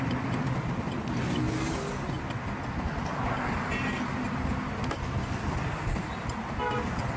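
Steady rumble of motor vehicles, with one sharp knock about five seconds in.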